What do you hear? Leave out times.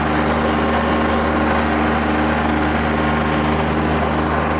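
Kubota BX2680 tractor's three-cylinder diesel engine running at a steady speed, driving a rear-mounted snow blower that is throwing snow. It makes an even, unbroken drone.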